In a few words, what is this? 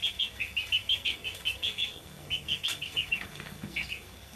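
duckling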